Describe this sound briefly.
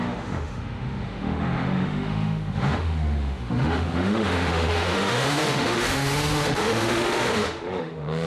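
Rally car engine revving hard, its pitch climbing and falling again and again as the car accelerates and brakes to warm its tyres and brakes.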